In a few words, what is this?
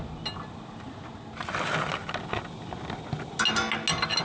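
wrench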